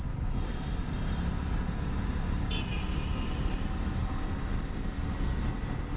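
Yamaha R15 V3 single-cylinder motorcycle riding steadily along a city street, its engine and road noise running continuously. A brief high-pitched chirp sounds about two and a half seconds in.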